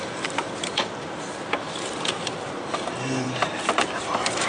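Several sharp clicks and small plastic knocks as hands work a wiring-harness connector loose from the PCM, the strongest about a second in and again around four seconds in.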